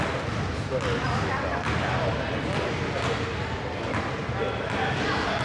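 A basketball bouncing on a hardwood gym floor, about seven bounces spaced a little under a second apart, over background chatter.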